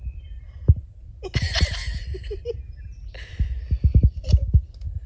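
A woman laughing in two breathy bursts, about one and a half and three and a half seconds in, over repeated low thumps on the microphone.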